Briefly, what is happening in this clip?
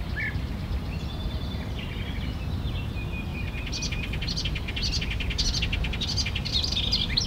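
Songbirds singing in the background.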